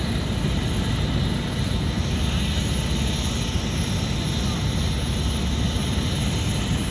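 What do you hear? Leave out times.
Fire engines idling at the scene.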